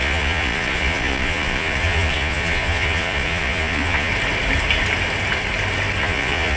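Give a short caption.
Steady rain falling: an even hiss with scattered small drip ticks, and faint low rumbles coming and going underneath.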